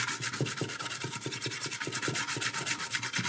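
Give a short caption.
Toothbrush scrubbing the solder side of a printed circuit board to clean off flux residue after desoldering, with rapid back-and-forth strokes.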